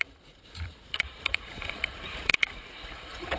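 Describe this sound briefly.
Mountain bike descending a rocky dirt trail: tyres rolling over dirt and stones, with frequent knocks and rattles from the bike.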